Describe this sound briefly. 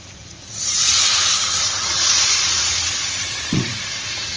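Potato sabzi frying quietly in a metal kadai, with a few spatula taps.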